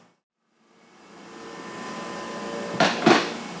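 A moment of dead silence, then a steady background hum fading in, with two short knocks close together about three seconds in.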